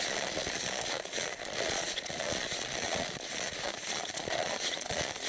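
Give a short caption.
Boots crunching on packed snow as two people walk, a continuous dense crackle of overlapping steps.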